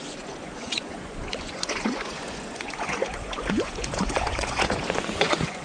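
Fly line stripped in by hand in short pulls, giving quick rising squeaks and ticks through the rod guides over the hiss of running creek water, busier from about one and a half seconds in, with light splashing.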